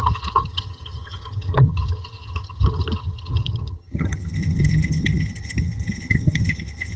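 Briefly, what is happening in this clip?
Underwater sound picked up through a diving camera.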